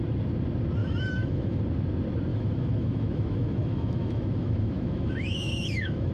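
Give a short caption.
Airliner jet engines running steadily at climb power, heard from inside the cabin as a loud, even roar with a faint steady hum. About six short high cries that rise and fall in pitch break in over it at intervals.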